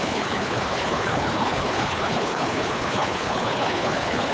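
Floodwater rushing along a street: a steady, even rush of moving water.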